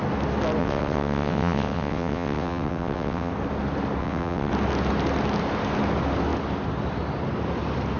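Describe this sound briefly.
Steady wind rushing over the camcorder microphone and water washing past the hull of a sailboat under way.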